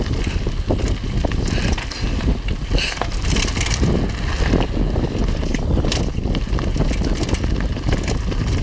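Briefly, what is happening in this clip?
A UMF Freddy One mountain bike rolling fast down a dirt singletrack, heard from a helmet-mounted camera: a constant low rumble of wind on the microphone, with the crunch of tyres on dirt and gravel and frequent clicks and rattles from the bike.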